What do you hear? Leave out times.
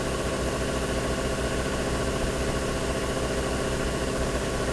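Steady machine hum with several held tones and a low throb underneath, unchanging throughout.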